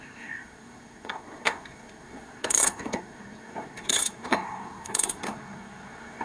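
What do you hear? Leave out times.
Ratchet wrench clicking and metal tools clinking while the rear brake caliper bolts are worked loose.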